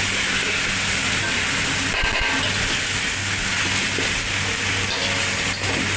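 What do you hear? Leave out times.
Chunks of monitor lizard meat sizzling in hot oil and spice paste in a steel wok, stir-fried with metal utensils that scrape and clink against the pan, with a couple of louder clinks.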